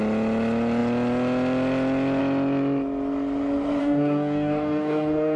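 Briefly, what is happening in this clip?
BMW G80 M3's twin-turbo 3.0-litre inline-six engine and exhaust, with a non-resonated midpipe, running hard on track. The pitch rises and falls with throttle and gear changes.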